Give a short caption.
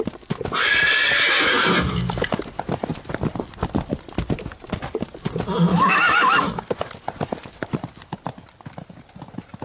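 Horses galloping, a fast run of hoofbeats.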